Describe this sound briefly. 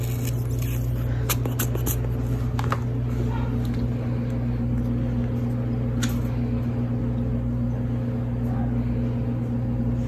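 Steady low hum of a running fan or appliance.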